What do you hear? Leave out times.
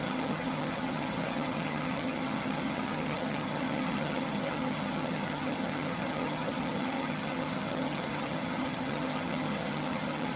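Household well water pump motor running steadily, a constant mechanical hum with several steady tones, with no cut-out or restart.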